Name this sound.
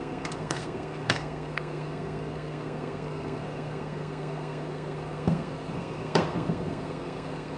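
cooking pot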